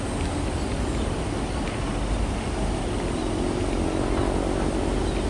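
Ex-JR 205-series electric commuter train approaching from a distance: a steady low rumble of the train on the track, with a faint hum in the second half.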